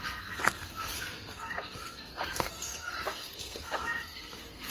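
Chickens clucking faintly now and then, in short scattered calls.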